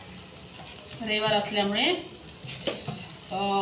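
A woman's voice in two short stretches, one in the middle and one near the end, over a faint steady hiss.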